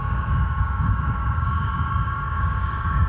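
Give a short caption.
Homemade aeolian harp with fishing-line strings singing in the wind: a steady chord of several sustained high tones, over low wind rumble on the microphone.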